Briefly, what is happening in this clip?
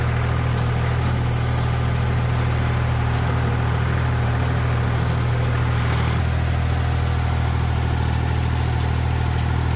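Tractor engine running steadily under PTO load while pulling a Krone rotary tedder through cut hay, heard from the operator's seat.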